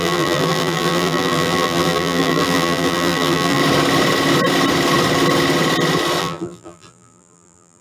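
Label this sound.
sewing machine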